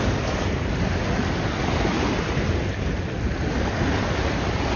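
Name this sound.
waves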